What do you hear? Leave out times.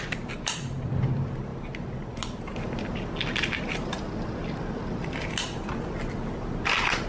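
Kitchen scissors snipping through an air-fried chicken leg, with metal tongs clicking as the pieces are moved: a scattered series of short sharp snips and clicks.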